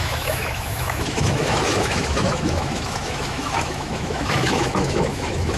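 Small lake waves lapping and trickling over a pebble shore, with a low rumble of wind on the microphone.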